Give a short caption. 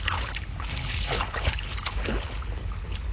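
Water sloshing and splashing in repeated, uneven surges.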